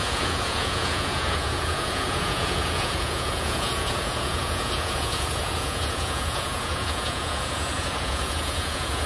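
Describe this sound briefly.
Heavy truck's diesel engine running.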